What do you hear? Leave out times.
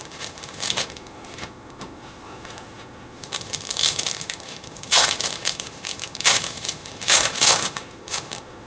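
Plastic shrink wrap and trading-card pack wrappers torn open and crinkled by hand, in scattered short faint bursts of tearing and crinkling.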